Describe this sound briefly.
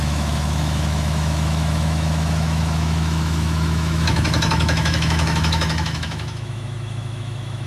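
Engine of a truck-mounted borewell drilling rig running steadily, with a loud hiss of compressed air blowing rock dust out of the bore.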